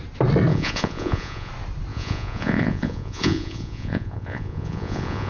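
A few scattered clicks and knocks, the loudest about three and a half seconds in, over a steady low background hum.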